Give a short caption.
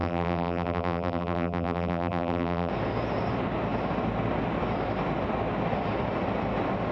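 Steady drone of a Cessna 172's piston engine, propeller and airflow in cruise flight, heard from inside the cabin: a loud, even rumble with a low hum that holds unchanged throughout.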